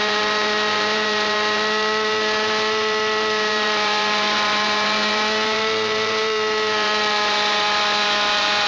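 Small fuel-burning engine of an RC aerobatic model airplane running in flight, heard from on board: a steady drone that swells slightly in pitch twice, about three and six seconds in.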